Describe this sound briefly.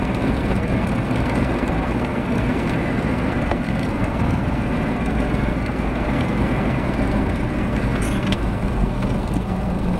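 Steady car engine and tyre noise heard from inside a moving car cruising along a road.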